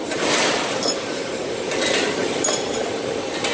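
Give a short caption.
Abplanalp double-headed through-feed grinder dry-grinding metal-backed brake pads: a steady machine hum under irregular sharp metallic clinks and clatters as the pads move through and drop down the metal discharge chute.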